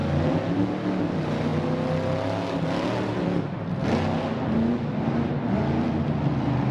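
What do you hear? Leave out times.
Monster truck engine revving hard, its pitch rising and falling again and again.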